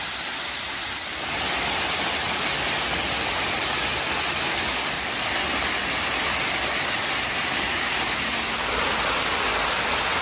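Steady rush of a waterfall pouring over a rock ledge and splashing onto the rocks and pool below. It steps up in loudness about one and a half seconds in and again near the end.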